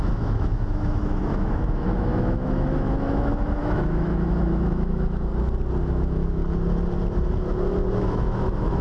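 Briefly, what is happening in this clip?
Corvette V8 fitted with a new camshaft, heard from inside the cabin under hard track driving. The engine note climbs several times under acceleration and falls back between pulls, over a steady rush of road and wind noise.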